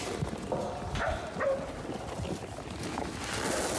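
Goat feed pellets rattling and hissing as they are poured and shaken in a feed pan, in two spells near the start and end. A couple of brief animal calls come about a second in.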